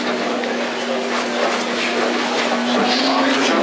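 Indistinct murmur of several men's voices in a small hall, with a steady low hum underneath; the voices grow clearer near the end.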